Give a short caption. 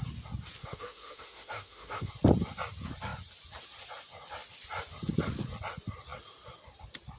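A Labrador retriever panting as it walks, in a quick run of faint breaths. Low rumbles come and go.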